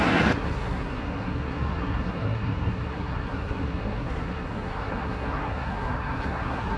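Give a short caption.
Steady street traffic noise with a stationary double-decker bus idling.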